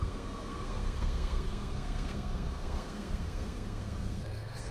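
Street traffic noise: a motor vehicle running nearby, a steady low rumble with a faint hum, and a few light clicks near the end.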